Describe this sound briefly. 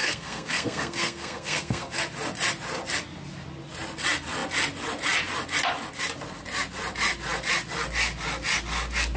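Carl Schlieper hand saws cutting through plywood in quick, even back-and-forth strokes.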